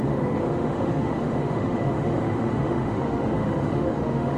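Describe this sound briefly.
Steady cabin noise inside an Airbus A320 in flight: the rush of air and the drone of the jet engines, with a thin, steady whine over it.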